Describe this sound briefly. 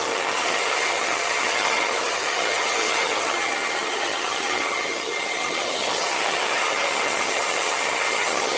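Blow dryer switched on and running steadily, a rush of air with a thin high whine, blowing wet fluid acrylic paint across a record; the rush swells and eases a little several times.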